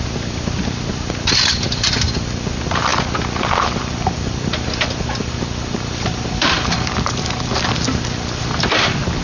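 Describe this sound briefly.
A steady low hum with scattered short, sharp clicks and knocks.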